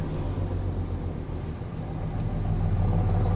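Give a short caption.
6.7-litre Cummins inline-six turbo-diesel of a Ram 3500, its variable-geometry turbo tuned for an old 5.9-style Cummins sound, running loud through a straight-piped 5-inch side-exit exhaust, heard from inside the cab. The engine note climbs and falls several times as the truck is driven through the gears of its six-speed manual.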